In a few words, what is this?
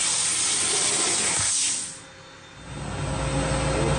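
laser cutter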